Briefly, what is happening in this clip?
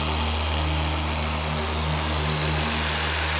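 Dual-action orbital polisher with an orange medium-cut foam pad running steadily on car paint, working in polishing compound: a loud, even motor drone with a low hum.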